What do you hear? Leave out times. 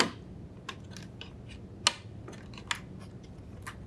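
Plastic retaining clips on a refrigerator's main control board mount clicking and snapping as they are pushed back and the circuit board is worked free: scattered sharp clicks and knocks, some in quick clusters of two or three.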